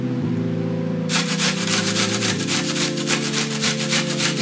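A whole onion rubbed up and down a metal box grater: quick, regular scraping strokes that start about a second in.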